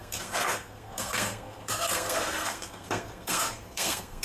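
A steel spoon scraping and clattering against a stainless-steel pan while stirring thick carrot halwa, in short irregular strokes about every half second.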